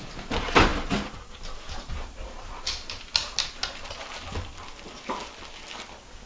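A rough collie and an Australian shepherd moving about and playing with new toys, with scattered short clicks and scuffs.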